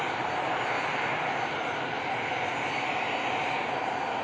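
Boeing 737-800's CFM56-7B turbofan engines at taxi power as the airliner rolls past. It is a steady rushing jet noise with faint high whistling tones, holding level throughout.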